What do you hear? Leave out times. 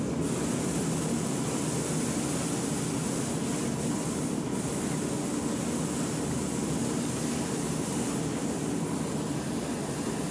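Grain loader running steadily, its conveyor throwing grain waste up a chute into a truck bed. Continuous machine noise mixed with the hiss of pouring grain.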